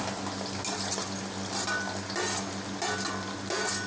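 Sliced onions sizzling in hot oil in a metal pan, with a metal ladle stirring and scraping against the pan about five times.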